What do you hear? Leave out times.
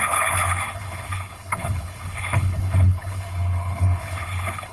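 Lightning sailboat sailing upwind, water rushing and washing along the hull, with wind buffeting the deck-mounted microphone in a steady low rumble. A few sharp knocks come through.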